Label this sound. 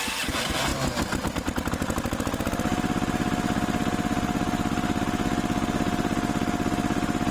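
engine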